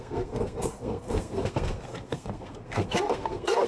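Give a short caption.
Antique hand-worked gooseberry cutter rolling candy.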